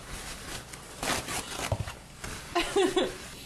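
Paper towel rustling and rubbing in short bursts as whipped cream is wiped off, with a brief voice about two and a half seconds in.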